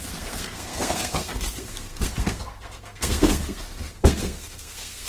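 Cardboard box, foam packing and plastic wrapping rustling and scraping as a boxed monitor is lifted out and the box moved, with two dull thumps about three and four seconds in.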